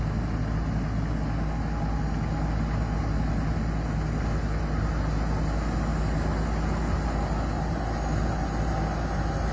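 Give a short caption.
Rice combine harvester's engine running steadily under load while it cuts rice, growing gradually louder as the machine comes closer.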